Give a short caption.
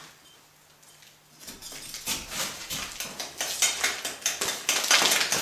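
A crumbly pumice block grating and scraping against the wall opening as it is worked loose and pulled out, with bits of crumbling filler crackling and falling.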